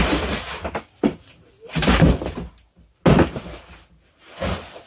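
A hockey goalie chest protector being lifted and pulled out of a cardboard box: irregular bursts of rustling and scraping against the cardboard, with a sharp thump a little under three and a half seconds in.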